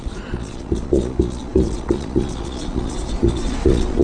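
Marker pen writing on a whiteboard: faint, irregular taps and scratches as each letter is stroked out.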